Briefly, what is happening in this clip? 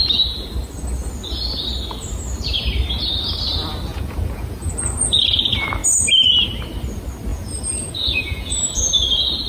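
Songbirds singing.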